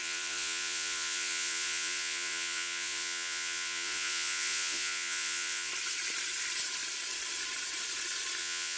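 Beef searing in hot oil and fat in an Afghan kazan pressure cooker: a loud, steady sizzle.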